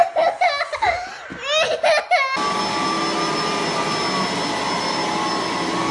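A toddler's high-pitched voice in short rising and falling calls. About two and a half seconds in it cuts abruptly to an upright vacuum cleaner running on carpet, a steady rushing noise with a high whine.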